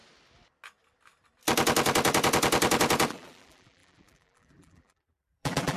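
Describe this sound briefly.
Three long bursts of belt-fed machine-gun fire, each a rapid, even string of shots.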